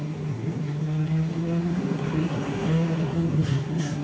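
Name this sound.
engine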